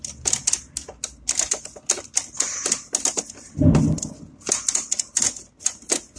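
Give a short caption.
A screwdriver working the terminal screws of a motor contactor while stranded wire ends are pushed into the terminals.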